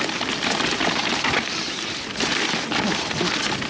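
Mountain bike rattling at speed through a rough rocky section, a dense run of knocks from tyres and bike hitting rock over a steady hiss of wet tyres and wind.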